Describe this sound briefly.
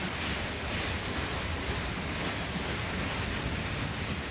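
Norfolk Southern freight train's open-top cars rolling past: a steady, loud rumble of steel wheels on the rails.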